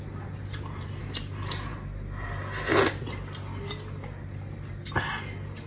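A person chewing and smacking their lips while eating by hand, with soft scrapes of fingers against a ceramic plate and a few louder mouth smacks. A steady low hum runs underneath.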